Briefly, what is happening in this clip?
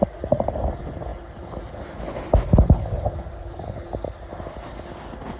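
Handling noise on a handheld camera's microphone: scattered soft knocks and clicks.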